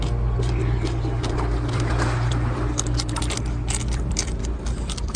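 Small wet clicks and crackles of crab being bitten and chewed, growing more frequent about two and a half seconds in, over a steady low hum.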